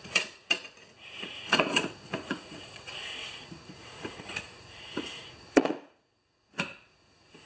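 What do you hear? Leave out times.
Tire iron working a 15x6 yard tractor tire's bead onto a small steel rim clamped in a vise: irregular metal clanks and knocks as the bar is levered and shifted.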